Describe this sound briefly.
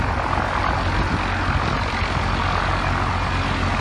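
Steady aircraft noise.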